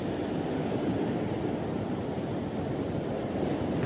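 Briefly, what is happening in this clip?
Small waves breaking and washing up a sandy shore: a steady rush of surf.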